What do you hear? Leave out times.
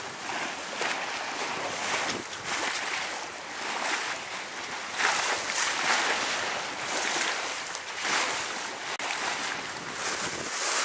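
Sea water rushing and churning along a sailing yacht's hull, with wind buffeting the microphone. The rush swells and eases in surges.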